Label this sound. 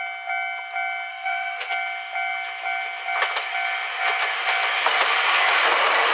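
level crossing train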